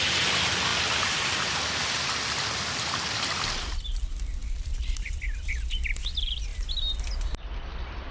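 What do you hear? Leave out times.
Steady rain falling on wet ground, with a low hum underneath.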